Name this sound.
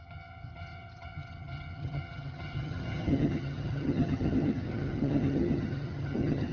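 train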